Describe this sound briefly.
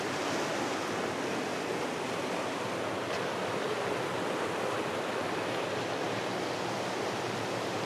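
River water rushing and cascading over rocks, a steady even rush that does not change.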